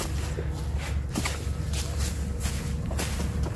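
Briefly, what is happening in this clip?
Footsteps of a person walking between orchard rows, with frequent irregular crackles over a steady low rumble.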